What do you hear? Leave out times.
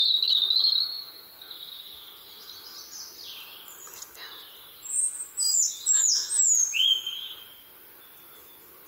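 A songbird singing.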